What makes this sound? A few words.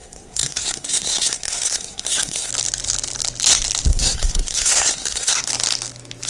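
card pack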